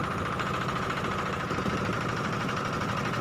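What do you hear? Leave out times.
Engine of a small wooden fishing boat running steadily under way, a constant unchanging drone.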